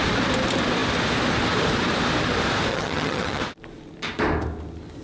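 Outdoor street ambience: a steady rushing noise that cuts off abruptly about three and a half seconds in. Quieter indoor room tone follows, with a single thump about half a second later.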